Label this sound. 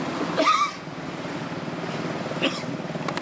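monkey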